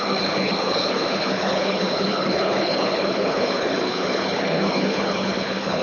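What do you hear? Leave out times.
Steady whirring of a tricopter's small electric motors and propellers in flight, with a constant high-pitched whine over it.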